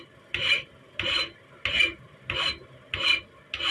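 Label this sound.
metal file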